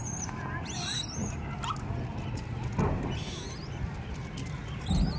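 High-pitched squeaky chirping calls in three short bouts: at the start, about a second in, and near the end. Faint ticks and rustles come in between.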